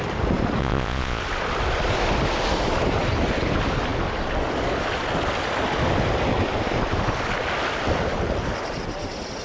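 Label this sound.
waves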